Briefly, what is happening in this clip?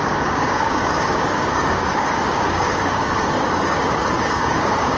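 Water rushing loudly.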